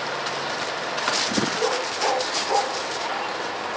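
Dog barking, a few short calls in quick succession about midway through, over steady outdoor background noise.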